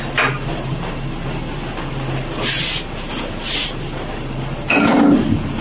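Chicken tikka karahi cooking on low heat in a glass-lidded frying pan, at the dum stage with a little yogurt water left: faint sizzling with occasional short spits over a steady low hum. A louder knock comes about five seconds in.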